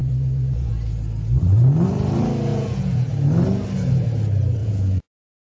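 Shelby Mustang's V8 running at a fast idle, then revved twice, each rev rising in pitch and falling back to idle. The sound cuts out abruptly about five seconds in.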